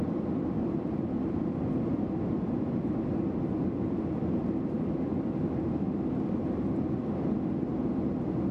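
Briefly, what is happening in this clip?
Steady cabin noise of a passenger plane in flight: an even, deep rush of engines and airflow heard from inside the cabin, with no change throughout.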